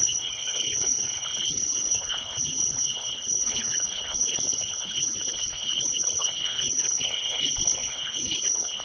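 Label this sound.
insects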